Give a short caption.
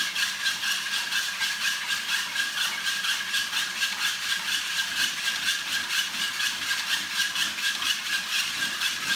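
Several treadmills running together, their motors giving a steady high whine, with a fast, even beat of dogs' paws stepping on the moving belts.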